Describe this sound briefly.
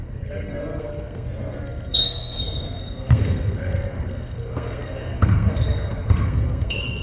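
Pickup-style basketball game in a large echoing gym: the ball bouncing on the hardwood floor, short high sneaker squeaks, and players' voices calling out over the hall's low steady hum.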